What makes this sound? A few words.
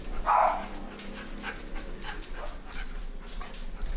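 dog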